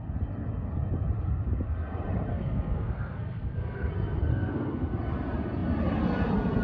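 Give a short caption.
Boeing 737 MAX 8-200's CFM LEAP-1B jet engines at climb power as the airliner climbs out after takeoff and passes overhead, a steady roar growing louder.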